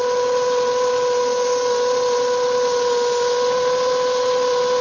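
The ZMR250 quadcopter's four brushless motors and propellers whine at a steady pitch over a hiss of rushing air, heard from the camera mounted on the frame in flight.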